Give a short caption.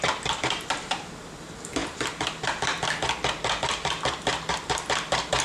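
Wire whisk beating eggs and butter in a plastic measuring jug.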